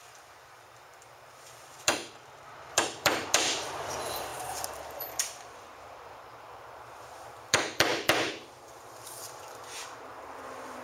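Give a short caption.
A hammer driving nails through the edge of a fleshed beaver hide into a wooden board, tacking the pelt down in a ring.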